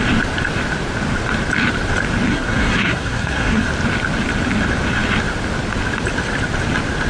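Stand-up paddle strokes in calm water: the blade dipping and pulling through with small irregular splashes and drips, a couple of them louder about one and a half and two and a half seconds in. A faint steady tone underneath.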